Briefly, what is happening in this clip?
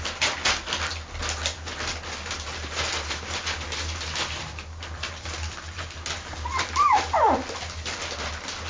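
Cotton de Tulear puppies moving about on spread newspaper, the paper crackling and rustling under their paws, with several short whimpers and yelps, some sliding down in pitch.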